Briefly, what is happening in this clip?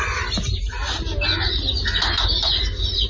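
Green pet parrot chattering with many short, rapid chirps and squawks, with scattered sharp taps between the calls.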